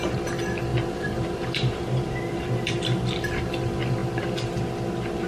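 Scattered light clicks of a metal fork against a plate and king crab shell during eating, over a steady background hum.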